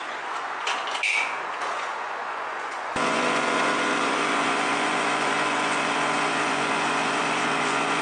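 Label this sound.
espresso machine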